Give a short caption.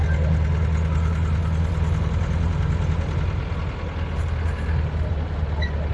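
Jeepney engine and road noise heard from inside the open rear passenger cabin.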